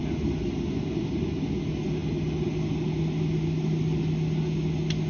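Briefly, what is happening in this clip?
Boeing 737-800 cabin noise over the wing while the jet taxis, its CFM56-7B engines running at low thrust.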